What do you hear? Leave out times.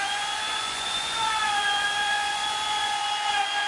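Electric plunge router running at full speed with a high motor whine, cutting wood: the pitch sags as the bit bites in and recovers between passes.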